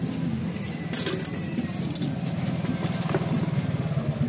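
A small engine running steadily with a low, even throb. A few light clinks sound about a second in.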